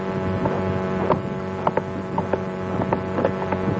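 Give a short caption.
Steady low hum, with scattered short clicks and chirps over it.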